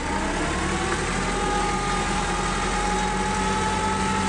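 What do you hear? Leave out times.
Tractor engine running steadily under load, heard from inside the cab, with a steady whine over its drone.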